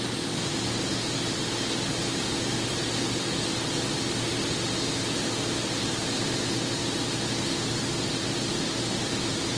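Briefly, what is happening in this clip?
CNC vertical milling machine running a tapping cycle under flood coolant: a steady hiss of coolant spray over the even hum of the running machine.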